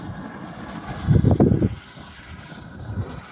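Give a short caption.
Gas roofing torch burning with a steady rushing noise, its flame heating the seam of a torch-on bitumen waterproofing membrane so that the edge softens and sticks.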